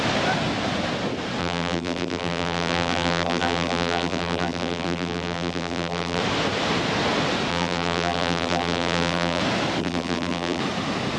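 Waterfall and river rapids rushing over rocks: a steady, unbroken noise of falling and tumbling water.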